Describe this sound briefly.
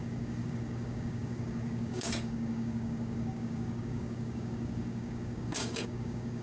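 Office punch time clock stamping time cards.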